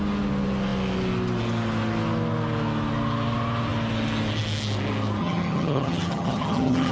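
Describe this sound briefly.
Tuner race car's engine heard from inside the cabin, running hard. Its pitch climbs and falls again and again as the car accelerates and lifts around the oval.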